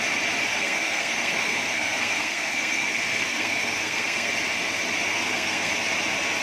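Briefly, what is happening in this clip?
Band sawmill blade cutting lengthwise through an acacia beam: a steady, high-pitched hiss of the running band and the cut, unbroken throughout.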